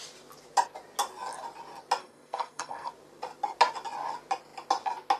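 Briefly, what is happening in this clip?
Metal spoon clinking and scraping against a salt jar and a metal bucket as salt is spooned and stirred into the water.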